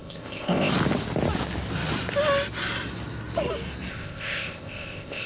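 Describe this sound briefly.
Muffled gasps and nasal breathing from a woman gagged with duct tape, with a short muffled whimper, over rustling of the bag she is bound in.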